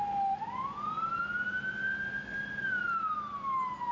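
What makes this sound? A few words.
police siren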